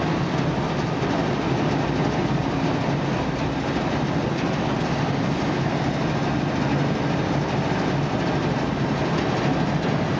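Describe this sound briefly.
Workboat's inboard engine running steadily, a low drone.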